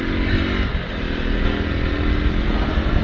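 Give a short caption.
Bajaj Pulsar NS200's single-cylinder engine running as the motorcycle is ridden, fitted with a short aftermarket exhaust.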